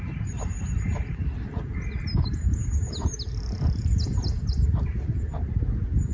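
Small songbird calling: thin, high-pitched notes, then a quick run of three or four short falling notes about four seconds in, over a low outdoor rumble.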